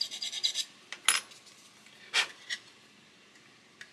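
Small hand file rasping quickly on a plastic model-kit part, stopping about a second in. Then a few sharp clicks and taps as the file is put down and the plastic parts are handled and fitted together.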